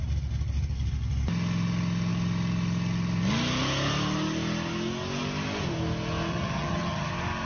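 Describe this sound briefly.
A car engine at a drag strip revving up hard.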